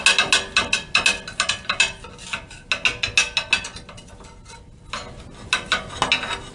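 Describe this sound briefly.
Metal clinks and clicks of a hand wrench working the steel bolts of a bolted plate on a wood boiler.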